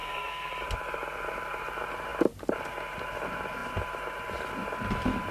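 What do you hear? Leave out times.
Steady test tone over hiss from a Rotel RVC230 FM CB radio's receiver through the instrument speaker, fed a modulated signal from a signal generator for a SINAD sensitivity check.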